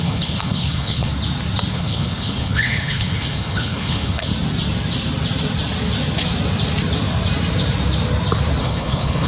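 Outdoor ambience: a steady low rumble with a few sharp clicks, and a brief chirping call about three seconds in.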